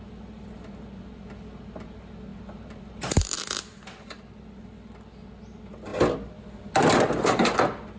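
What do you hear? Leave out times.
A welder laying short tack welds on steel body-panel sheet.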